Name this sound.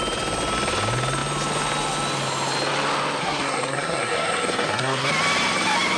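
helicopter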